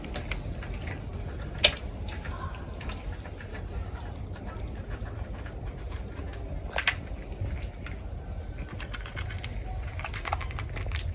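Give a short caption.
Gray squirrel gnawing open a nut shell with its teeth: scattered small irregular clicks and crunches as bits of shell break off. A low steady hum lies beneath.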